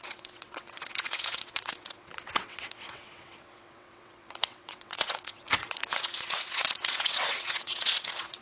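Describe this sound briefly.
Foil wrapper of a trading card pack crinkling as it is handled and torn open, in two spells of crackly rustling.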